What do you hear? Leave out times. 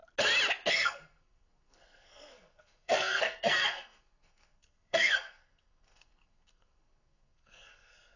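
A man coughing hard in short, partly voiced bursts.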